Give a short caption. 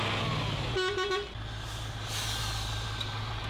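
Ural-4320 army truck's diesel engine revving up under load as it tows a stuck truck out of the snow on a kinetic rope.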